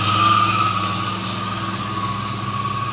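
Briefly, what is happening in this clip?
Heavy Hino diesel trucks labouring steadily uphill as they pass close by, engines droning under load.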